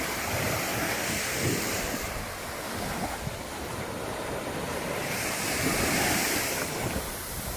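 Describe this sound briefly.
Small waves washing onto a sandy beach, with wind buffeting the microphone.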